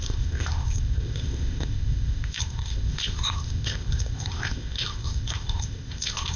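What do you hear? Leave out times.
Close-up mouth sounds of someone chewing Dubble Bubble bubble gum: irregular wet smacks and sharp clicks of the gum, a few of them louder, over a steady low hum.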